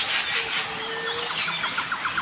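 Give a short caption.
Outdoor nature ambience: birds chirping and calling over a steady pulsed insect trill.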